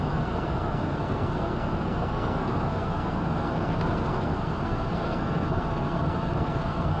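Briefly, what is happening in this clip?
Semi truck running at highway speed, heard from inside the cab.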